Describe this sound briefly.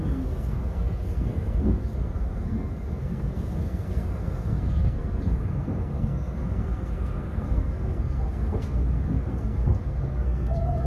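Running noise of a Metrolink commuter train heard from inside the moving coach: a steady low rumble of wheels on the rails.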